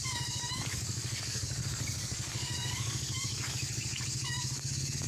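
A small engine, motorcycle-like, running steadily with a fast, even pulse, with a few short high-pitched calls over it.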